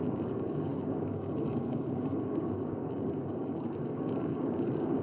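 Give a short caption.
Steady road noise inside a moving car's cabin: tyres on the highway and the engine running.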